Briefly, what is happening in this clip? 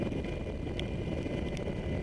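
Rescue helicopter's turbine engine and rotor running steadily, heard from the open cabin door during a hoist, with a steady high whine under the noise.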